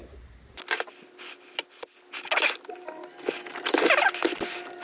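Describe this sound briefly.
Scattered light clicks, rustles and short scraping and crinkling sounds of hands peeling the backing off an RC speed controller's double-sided mounting tape and pressing the controller and its wires into a plastic buggy chassis.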